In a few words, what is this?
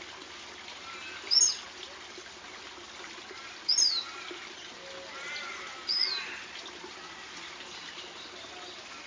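galah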